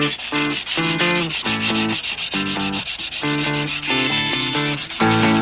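Hand sanding of a thin steel knife blade with abrasive paper wrapped on a wooden block: a rhythmic rasp of back-and-forth strokes, about two a second.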